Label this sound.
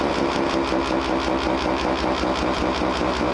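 car engine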